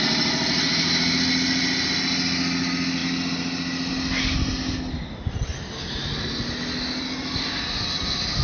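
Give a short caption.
Kyosho Blizzard SR radio-controlled snowcat's electric drive motors and gearboxes whining, the pitch rising as it speeds up and falling as it slows, over and over.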